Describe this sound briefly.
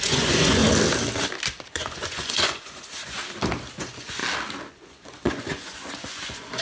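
A cardboard box being opened by hand: strips of tape and paper torn off and cardboard and paper crinkling and rustling in irregular bursts.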